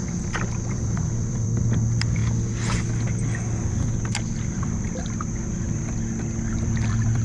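Old Town PDL pedal-drive kayak moving under pedal power, its drive giving a steady low whir, with a few light clicks and taps about halfway through.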